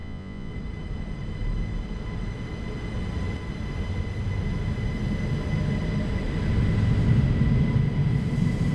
Centre, Ottignies-Louvain-la-Neuve, Belgique - 8h01 train
On the 8h01 train, a very massive arrival of students, climbing stairs. They are called daylight students, counter to the students living in "kots", who are called night-students, as they are living here in LLN (the short name of Louvain-La-Neuve). There's no segregation between us, really not, but they dont have the same life.